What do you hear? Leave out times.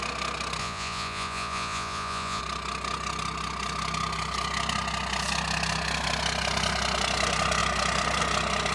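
12-valve Cummins 5.9 L inline-six turbo diesel idling steadily while warming up after a cold start.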